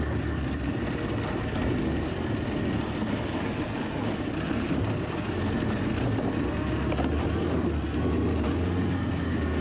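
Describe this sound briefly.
DIY electric snowmobile with an ME1115 electric motor being ridden over snow. Its track and drivetrain give a steady, loud, low drone, with a thin, steady high whine above it.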